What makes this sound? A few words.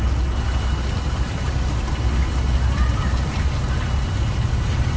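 stream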